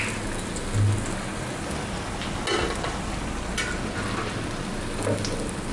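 Potato cutlets shallow-frying in oil on a flat griddle, a steady sizzle, broken by a few sharp clicks and scrapes of a metal spatula on the pan as the cutlets are lifted out. The loudest click comes about two and a half seconds in.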